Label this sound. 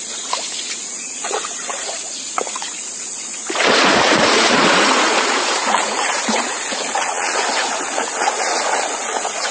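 splash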